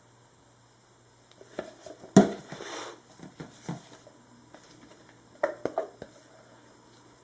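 Plastic measuring pitchers and a silicone spatula being handled and set down on a table: one loud knock about two and a half seconds in, followed by scraping and a few smaller clunks, then a quick cluster of knocks about six seconds in.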